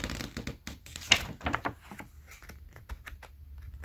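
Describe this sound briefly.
Pages of a paper catalog being turned and handled: rustling.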